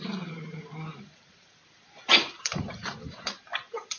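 A low, drawn-out animal sound lasting about a second, then after a pause a run of sharp clicks and knocks.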